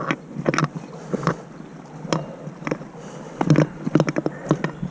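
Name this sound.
footsteps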